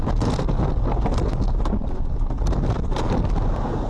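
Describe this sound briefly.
Car crashing off the road and down a bank.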